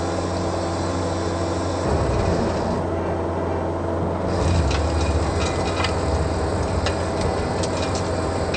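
Diesel engine of a John Deere 333G compact track loader running steadily under load while its Reist Rotorake power rake churns through topsoil. The engine note shifts about two seconds in and again a couple of seconds later, and scattered sharp clicks come through over the second half.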